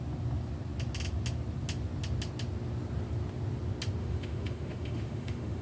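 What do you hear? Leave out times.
A steady low machine hum, with light clicks and taps scattered irregularly over it.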